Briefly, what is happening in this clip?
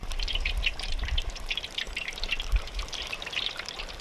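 Chicken drumsticks frying in hot oil in a cauldron.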